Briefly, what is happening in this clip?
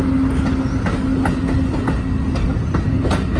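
Amtrak Silver Star passenger cars rolling past, their wheels clicking over the rail joints.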